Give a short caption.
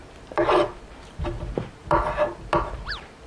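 Eating with a metal spoon: a few sharp clicks of the spoon against the teeth and the wooden board, with quiet chewing and handling noise in between.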